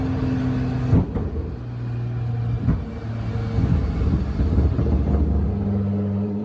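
Nissan GT-R twin-turbo V6 revving steadily while its exhaust shoots flames. A loud bang comes about half a second in, and another about two and a half seconds in. The engine note drops after the first bang and climbs again near the end. The sound then cuts off abruptly, and rapid exhaust popping from another car follows in the last half-second.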